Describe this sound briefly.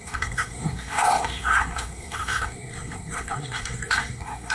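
Metal clicks and knocks from a small folding gas camping stove being handled and set down on a stone slab.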